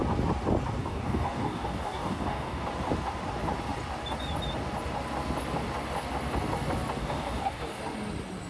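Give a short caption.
Crawler bulldozer working, its diesel engine running under load while the steel tracks clank and rattle in a rapid, continuous clatter, with a thin steady squeal above it.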